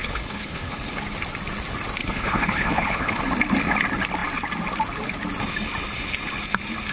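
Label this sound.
scuba bubbles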